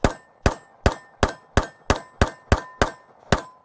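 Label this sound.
pistol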